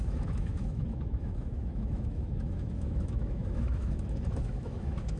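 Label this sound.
4WD engine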